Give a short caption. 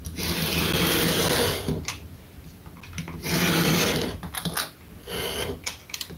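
Utility knife drawn along a steel ruler, slicing through a stack of thin copier paper on a cutting mat.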